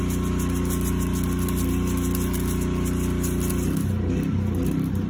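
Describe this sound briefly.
A motor running with a steady hum.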